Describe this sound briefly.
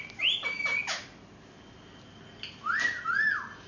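Pet green parrot whistling: two runs of clear, arching whistle notes that rise and fall.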